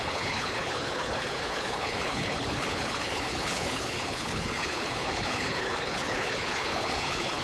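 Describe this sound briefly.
A level-crossing warning bell rings steadily while an EF210 electric locomotive approaches.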